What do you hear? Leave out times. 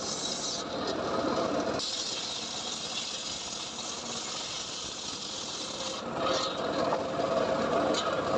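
Homemade engine-driven sawmill saw (gergaji srekel) cutting johar wood.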